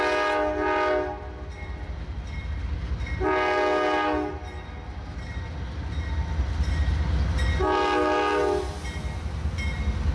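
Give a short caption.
CSX freight train's diesel locomotives approaching and passing, sounding a multi-note air horn in a series of long and short blasts over the steady low rumble of the engines.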